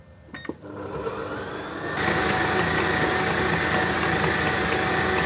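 A click from the stand mixer's dial, then its motor starts about half a second in and steps up to a louder, steady run with a faint whine about one and a half seconds in, as the dough hook kneads yeast dough in the steel bowl.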